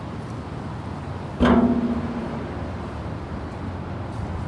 Sulphur point motorway walk underpass, Northcote Point, Auckland, New Zealand - Sulphur point motorway walk underpass
Recording made under the motorway en-route to Sulphur Beach Reserve
26 September 2019, 10:56